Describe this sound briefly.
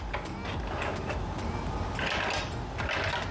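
Cooked green mussel shells clattering against one another and the pan as a spatula tosses them: irregular runs of clicks and rattles.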